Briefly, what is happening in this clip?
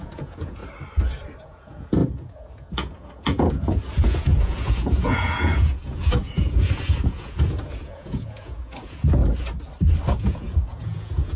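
Irregular knocks, bumps and handling noises as a green corrugated plastic hose, softened with boiling water, is worked and pushed onto a fitting by hand.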